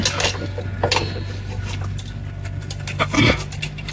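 Hydraulic floor jack being worked by its long handle under a truck's rear axle: faint scattered clicks and ticks over a steady low hum, with a short spoken word near the end.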